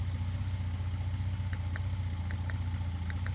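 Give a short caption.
Senator's C30NE straight-six engine idling steadily, running while the scan tool reads its live data.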